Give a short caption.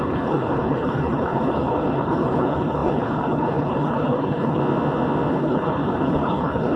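Steady cabin noise of an Airbus A320 in flight, heard from inside the passenger cabin: an even rush of engine drone and airflow with a faint steady hum, unchanging throughout.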